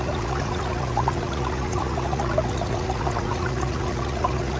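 Aquarium filter running: a steady trickle of splashing water over a low, even hum.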